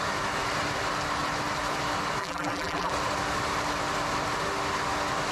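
Steady rushing of water from a river weir pool, with a faint steady hum underneath.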